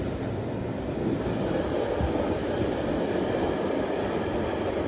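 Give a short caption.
Container wagons of an intermodal freight train rolling past at speed, a steady loud rush and rumble of wheels on rail.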